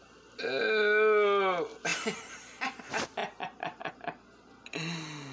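A man's drawn-out vocal exclamation, then a run of short, breathy bursts of laughter, and another falling vocal sound near the end.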